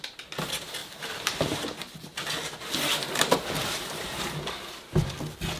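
Cardboard scraping and rustling as a long monitor box is slid up and lifted out of a larger shipping carton, with scattered small knocks and one dull bump near the end.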